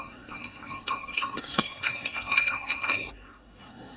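Steel spoon stirring sugar into water in a glass bowl to dissolve it, clinking against the glass several times a second with each clink ringing briefly. The clinking stops about three seconds in.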